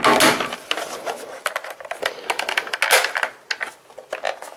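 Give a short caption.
Plastic clicks and scrapes of a car's HVAC control panel housing being handled and pressed together, its snap-fit clips seating around the edge. The clicks are short and scattered.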